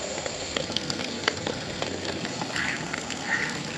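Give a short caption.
Starchy water from par-boiled rice pouring out of a large aluminium pot and splashing into a terracotta basin as the rice is drained.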